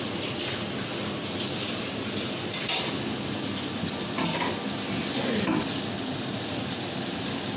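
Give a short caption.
Meat and seafood frying in butter on a foil-lined tabletop grill, a steady sizzling hiss, with a few sharp clinks of utensils.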